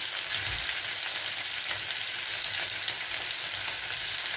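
Chicken pieces frying in oil on a tawa, with onion and tomato slices on top: a steady sizzling hiss with scattered small crackles and pops.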